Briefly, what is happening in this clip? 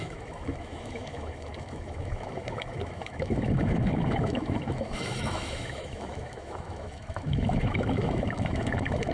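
Scuba diver's regulator breathing heard through the underwater camera.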